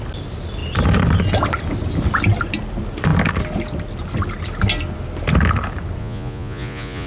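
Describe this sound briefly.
Water splashing and pouring as raw pork and cucumber are washed by hand in plastic and steel basins.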